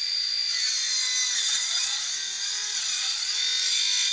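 Cordless circular saw cutting through a rotted wooden RV roof beam: a steady high motor whine that drops in pitch twice as the blade bogs in the wood, then stops just after the end.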